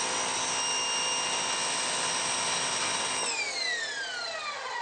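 Westinghouse ePX3000 electric pressure washer starting up with a quick rising whine and running steadily, its motor and pump whining over the hiss of the narrow zero-degree nozzle jet. About three seconds in it cuts off and the motor winds down with a long falling whine.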